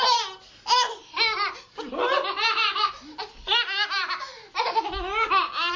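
A toddler laughing hard in a long run of high-pitched bursts, delighted at being tipped about on an adult's shoulders.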